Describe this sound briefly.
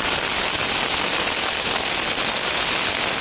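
Heavy rain falling steadily, with water streaming off the edge of a tin roof.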